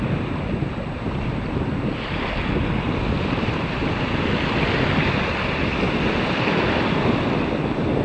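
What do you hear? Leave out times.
Wind buffeting the microphone over small waves washing on a sandy shore.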